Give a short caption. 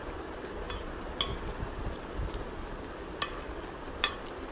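Metal spoon clinking and scraping against a ceramic plate as rice is scooped up: many short, sharp clinks at an uneven pace, over a steady low background noise.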